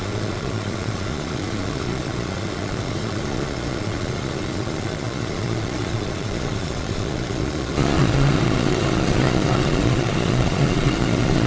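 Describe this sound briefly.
Engine and tyre noise of a truck driving at motorway speed, heard inside the cab as a steady low drone.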